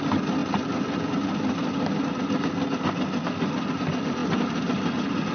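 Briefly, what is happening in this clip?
Miniature railway shunter's engine running steadily, with scattered light clicks and knocks.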